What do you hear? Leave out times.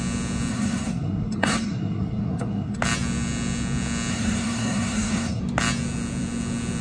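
AC TIG welding arc on thin, very hot aluminum from a Titanium TIG 200 welder, buzzing steadily.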